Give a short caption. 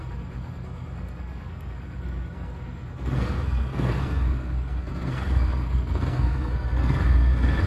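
Bajaj Pulsar AS200's single-cylinder engine idling, running on a freshly fitted stock air filter.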